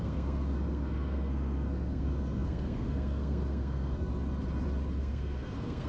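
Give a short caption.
Aircraft engines running in flight, heard inside the cabin of a NOAA hurricane hunter plane: a loud, steady low drone with a faint steady whine over it.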